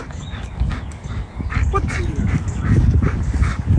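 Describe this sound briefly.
A German Shepherd dog whimpering.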